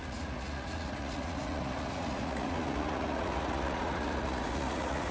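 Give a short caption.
Two British Rail Class 37 diesel locomotives, each with an English Electric V12 engine, top-and-tailing a single test coach as they approach and pass.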